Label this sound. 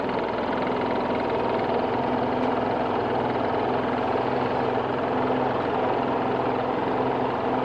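engine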